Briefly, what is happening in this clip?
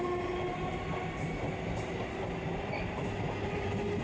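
Electric multiple unit (EMU) local train moving along the platform, its electric traction motors whining and slowly rising in pitch as it picks up speed, with wheels clicking over the rail joints.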